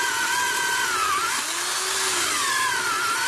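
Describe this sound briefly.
Montgomery Ward Powr-Kraft 3/8-inch drill's 2.2-amp motor boring into wood with a 1/2-inch spade bit, running as soon as it starts.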